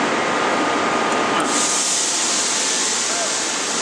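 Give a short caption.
Steady, loud machinery noise in a forging shop with no distinct blows.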